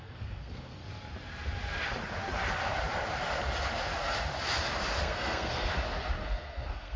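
Jet engines of a twin-engine Boeing 787 at takeoff thrust on its takeoff roll, a dense, even noise that grows louder about one and a half seconds in as the airliner passes close by. The noise eases slightly near the end as it rotates and moves away.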